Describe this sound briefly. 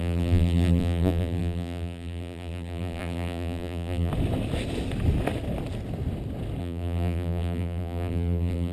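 Mountain bike ridden fast down a dirt singletrack: a steady low rumble of tyres rolling over the trail, with a few sharp clacks from the bike over bumps.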